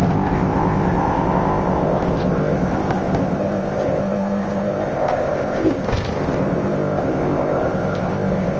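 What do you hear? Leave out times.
A Peugeot 206's stock 1.6-litre four-cylinder engine, heard loud from inside the cabin under hard driving, its pitch rising and falling with throttle and gear changes.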